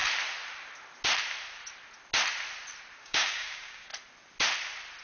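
Ruger SR-22 .22 rimfire semi-automatic rifle fired five times in slow, steady succession, about one shot a second, each sharp crack trailing off in a short echo.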